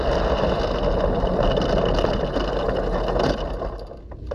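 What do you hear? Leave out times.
Go-kart engine running hard with wind noise over the onboard microphone.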